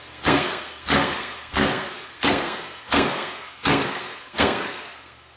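A hammer striking a lug crimping tool held in a bench vise seven times, about two-thirds of a second apart, each blow ringing and dying away: a cable lug being hammer-crimped onto a battery cable.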